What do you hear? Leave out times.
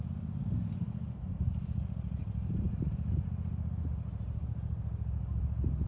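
Side-by-side UTV engine running steadily under wind and trail noise.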